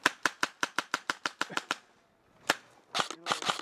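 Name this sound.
airsoft gun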